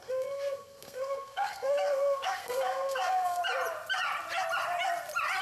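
Beagles baying on a rabbit's trail: repeated high-pitched yelping cries, more than one hound giving voice at once and overlapping at different pitches.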